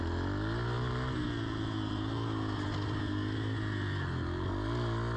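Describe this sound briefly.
Yamaha TT-R125's single-cylinder four-stroke engine under hard riding.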